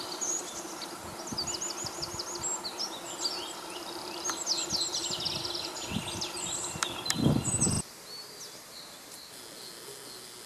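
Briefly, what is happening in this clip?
Small songbirds chirping in quick, high-pitched trills over a low steady hum and low rumbling on the microphone.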